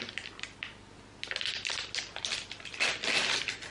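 Plastic wrapper of a pregnancy test being torn open and crinkled by hand. The crackling comes in a dense run starting about one and a half seconds in and lasts about two seconds.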